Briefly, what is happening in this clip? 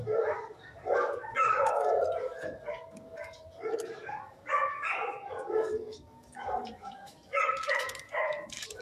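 Dogs barking and yipping in shelter kennels, a steady run of short, irregular barks.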